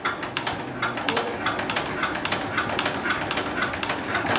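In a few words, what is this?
stationary engine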